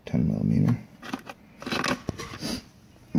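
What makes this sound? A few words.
cardboard box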